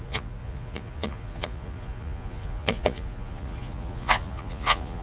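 Light metallic clicks and ticks from small screws and a driver being handled against the valve's housing while its mounting screws are started by hand. The clicks are scattered, with a few sharper ones in the second half.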